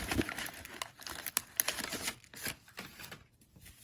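Waxed paper wrapper of a 1989 Topps football card pack crinkling as it is handled and pulled away from the cards, with small clicks of the card stack being squared up. The crinkling is densest at the start and thins out, nearly stopping about three and a half seconds in.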